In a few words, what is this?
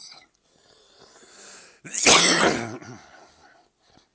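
cough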